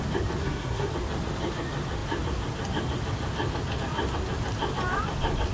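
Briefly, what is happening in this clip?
G-scale model steam locomotive running in with its sound unit chuffing steadily, the rhythm growing louder as the train approaches, over the rumble of wheels on the track.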